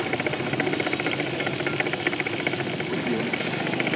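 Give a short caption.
Steady hissing background noise with a few faint scattered clicks.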